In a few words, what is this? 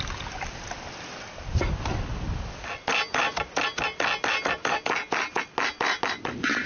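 knife chopping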